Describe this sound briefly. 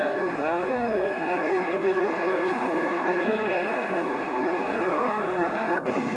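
London Underground train running, a continuous rumble of wheels and motors with a steady hum held throughout.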